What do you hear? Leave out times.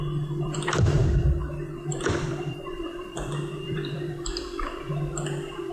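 A few scattered single computer mouse clicks over a faint steady electrical hum.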